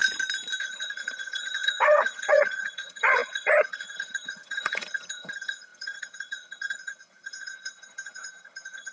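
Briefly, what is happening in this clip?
A bell on a hunting hound rings steadily and jingles as the dog moves through the brush.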